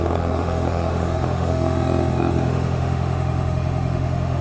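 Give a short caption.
Cessna 172S Skyhawk's four-cylinder Lycoming engine and propeller running steadily at taxi power as the plane rolls past.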